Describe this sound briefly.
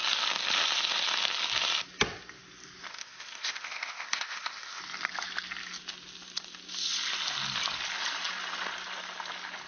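Egg whites and spinach sizzling in a hot stainless steel frying pan, in loud stretches that start and stop abruptly.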